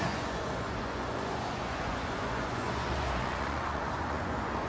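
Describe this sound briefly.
Road traffic going past.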